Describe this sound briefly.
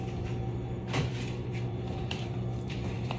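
A few short knocks and clicks of things being handled in a kitchen.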